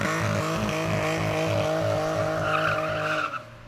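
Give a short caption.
BMW E36 convertible doing a burnout: engine held at high revs with the rear tyre spinning and squealing. The revs dip for a moment several times and climb back.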